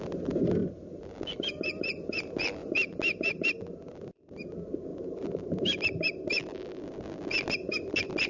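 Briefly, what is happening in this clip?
Osprey calling over and over.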